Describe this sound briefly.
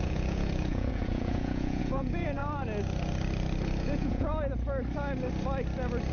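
79cc four-stroke single-cylinder engine of a Phatmoto Rover motorized bicycle running under way, its pitch rising and falling as the throttle is worked.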